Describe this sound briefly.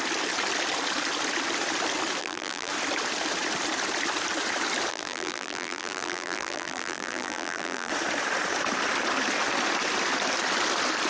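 Water running steadily through an automatic self-cleaning strainer's pipework and tank.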